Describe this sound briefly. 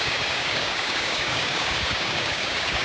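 Heavy rain falling on a paved street and the leaves of a tree: a steady, even hiss of downpour.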